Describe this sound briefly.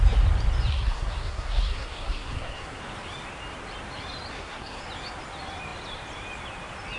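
Forest ambience: water running or trickling steadily, with small birds chirping through the first part.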